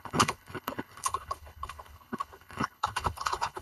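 Typing on a computer keyboard in bursts of keystrokes: a single keystroke about half a second in, a run about a second in, and a faster run near the end. The keys are typing, deleting and retyping a word.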